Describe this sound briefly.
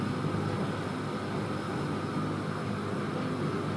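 Electric railway train running along elevated track, heard from inside the car: a steady rolling rumble of wheels on rail with a low, steady hum.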